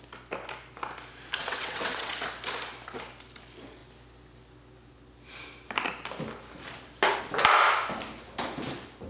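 Footsteps and rustling, handling noises of a person moving about right next to the microphone on a wooden floor, with a few sharp knocks. A low steady hum runs underneath.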